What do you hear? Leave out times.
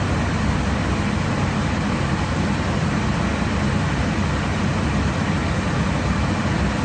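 Steady rush of air and engine noise inside an airliner in cruise flight, deep and even throughout.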